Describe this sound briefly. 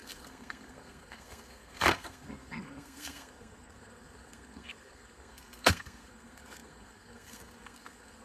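Honeybees buzzing steadily around an opened hive, with several sharp knocks and clunks of hive covers being lifted off and handled.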